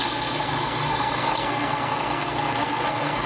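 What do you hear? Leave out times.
Bench disc sander running steadily while a diecast metal model part is pressed against the spinning disc, grinding it down thinner.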